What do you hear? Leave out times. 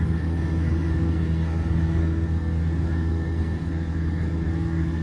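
Airbus A321 jet engines heard from inside the cabin over the wing during the climb after takeoff: a steady low drone with a constant high whine above it.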